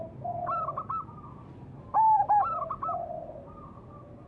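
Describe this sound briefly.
Zebra dove (perkutut) cooing.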